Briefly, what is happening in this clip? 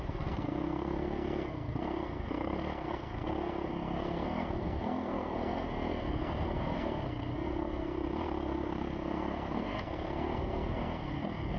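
Dirt bike engine heard close up from on board while trail riding, engine speed rising and falling over and over as the throttle is opened and closed.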